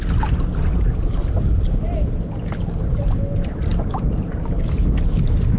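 Wind rumbling on the microphone and water washing lightly against the hull of a small outrigger boat on open sea, with a few faint ticks.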